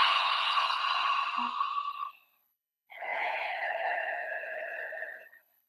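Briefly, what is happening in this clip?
A woman doing lion's breath pranayama, breathing forcefully in and out through the wide-open mouth with the tongue out, each breath a long, noisy hiss.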